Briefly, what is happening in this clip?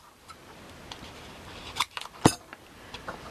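Paper and card being handled, folded and pressed flat: intermittent rustling and crinkling with scattered light clicks.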